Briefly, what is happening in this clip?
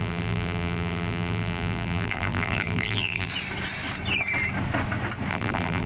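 Tata Hitachi ZX220 excavator running with an L&T SL230 slope compactor roller working a sand slope: a steady machine drone.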